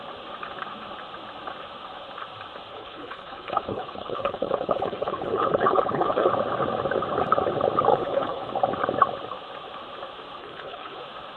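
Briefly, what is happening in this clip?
Scuba diver breathing through a regulator underwater.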